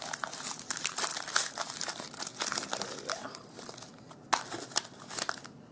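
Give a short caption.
Foil wrapper of a chocolate-covered caramel being crinkled and peeled open by hand.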